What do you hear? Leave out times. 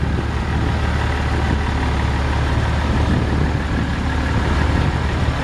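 Ford 7.8L six-cylinder diesel engine of a 1988 Ford L8000 dump truck running steadily with a deep low hum as the truck drives slowly closer, growing a little louder.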